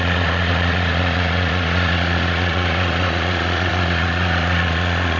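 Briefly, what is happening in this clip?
Heavy diesel engine of a side-loader container truck running at a steady speed, powering the hydraulic lift arms as they raise a 20 ft shipping container. The note is even, with no revving.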